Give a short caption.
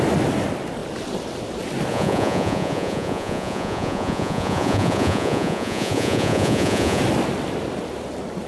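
Ocean surf.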